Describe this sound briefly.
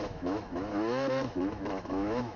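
Motocross dirt bike engine heard from the rider's helmet, revving hard and dropping back over and over as the rider accelerates, shifts and backs off. Its note sweeps up and down.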